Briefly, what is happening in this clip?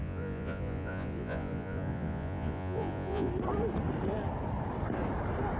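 Firecrackers going off: a handful of sharp bangs at irregular intervals.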